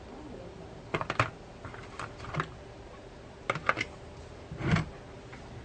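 Scattered light clicks and taps in a few irregular clusters, as small reel parts and tools are handled on a wooden workbench.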